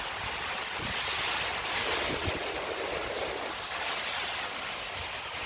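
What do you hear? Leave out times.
Ocean surf breaking and foaming over a rocky shore.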